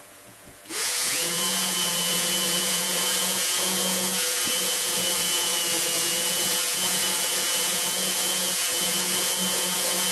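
Electric random orbital sander starting up about half a second in and running steadily, a loud whirring hiss with a high, steady whine.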